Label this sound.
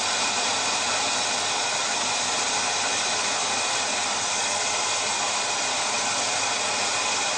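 shop vacuum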